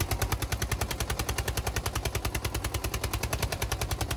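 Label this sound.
tractor engine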